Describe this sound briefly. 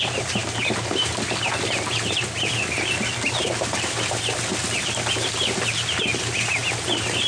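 A crowd of ducklings peeping without pause, many short high peeps overlapping, over a steady low hum.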